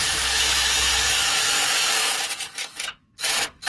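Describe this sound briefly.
Irregular metal clicks and clinks of hand tools and a steel shock-mount bracket being worked into place.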